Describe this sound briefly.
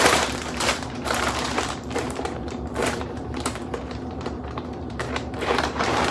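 Plastic poly mailer bag crinkling and rustling in irregular bursts as it is handled and opened and a garment pulled out, with a few sharp crackles.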